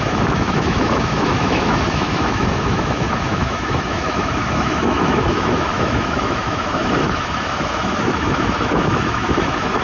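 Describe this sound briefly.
Ford LT8000 truck engine running steadily while its hydraulic hoist raises the grain box.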